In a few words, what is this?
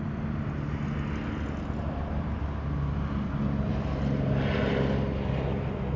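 engine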